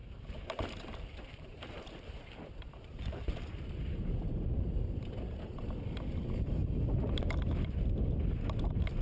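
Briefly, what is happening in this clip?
Wind buffeting a helmet-mounted GoPro during a fast downhill mountain-bike run, mixed with tyres on loose dirt and rock and sharp clicks and rattles from a Rocky Mountain downhill bike's chain and frame.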